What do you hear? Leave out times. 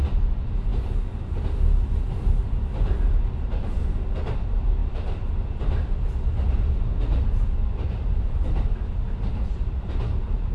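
Cab-car interior running sound of a JR Kyushu KiHa 125 diesel railcar under way: a steady low rumble from its Niigata DMF13HZ diesel engine and running gear, with wheels clicking over rail joints.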